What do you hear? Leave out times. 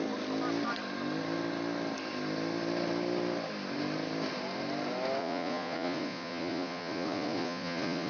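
Off-road buggy's engine revving over and over, rising and falling, as it sits bogged down in deep mud and water with its wheels churning. The loudest stretch.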